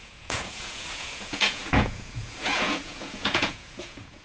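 Scattered knocks and a few sharp clicks from someone moving about inside a boat's small wooden cabin, loudest a knock with a low thud about one and a half seconds in and a low thump near the end, with soft rustling between.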